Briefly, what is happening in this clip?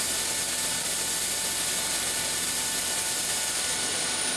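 Steady rushing noise and high whine of jet aircraft running on the airport ramp, beside the parked plane.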